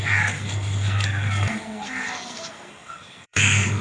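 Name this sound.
crow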